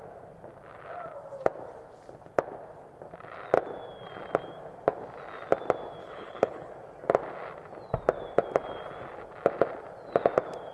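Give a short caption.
Distant fireworks display: a steady run of sharp bangs and crackles, with heavier low booms now and then.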